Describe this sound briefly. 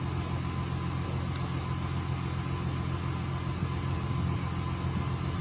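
Fishing boat's engine running steadily: a low, even hum.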